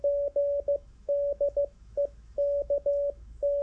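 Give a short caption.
mcHF QRP transceiver sending a stored CQ message in Morse code: its CW sidetone, a steady mid-pitched tone, keyed on and off in dots and dashes.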